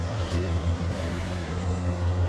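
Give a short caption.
A boat's outboard engine idling, a steady low throb with an even, fast pulse.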